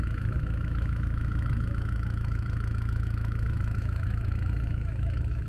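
An engine running steadily: a low rumble under a constant high-pitched hum.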